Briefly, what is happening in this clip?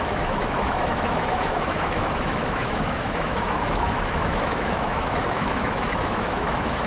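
A small rocky stream running fast over stones and breaking into white water: a steady, even rush of water with no changes.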